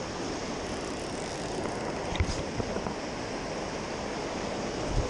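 Fast, shallow river water rushing steadily close to the microphone, with a single knock about two and a half seconds in.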